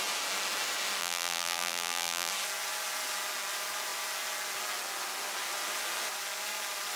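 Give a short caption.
Small quadcopter drone hovering, its propellers and motors giving a steady buzz whose pitch wavers slightly.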